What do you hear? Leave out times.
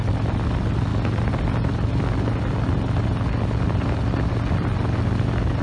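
Harley-Davidson V-twin motorcycle engine running at cruising speed, heard from the saddle with wind rushing over the microphone.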